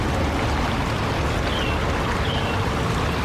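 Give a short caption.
Steady rush of a small spring-fed stream.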